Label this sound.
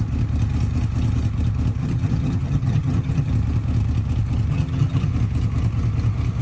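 motorcycle engine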